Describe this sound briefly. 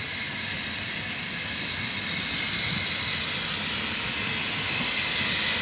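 Industrial saddle-tank steam locomotive hauling its train past at low speed.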